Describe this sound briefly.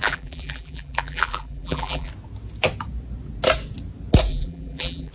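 Clear slime mixed with jelly cubes being poked, squished and pressed by fingers.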